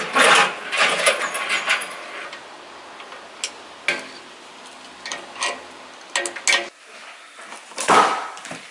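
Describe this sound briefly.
Irregular handling noises: knocks, clatters and short rustling bursts.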